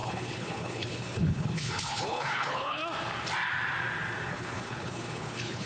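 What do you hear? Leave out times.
Kendo bout.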